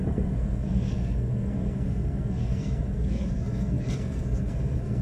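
A steady low rumble, with a few faint creaks and ticks as a clamp tool is worked to press a brake caliper's piston back into its bore.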